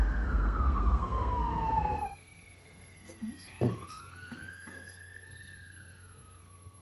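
Emergency vehicle siren wailing loudly over a low rumble, its pitch sweeping down, then cutting off suddenly about two seconds in. About halfway through there is a thump, and a fainter siren wail rises and slowly falls.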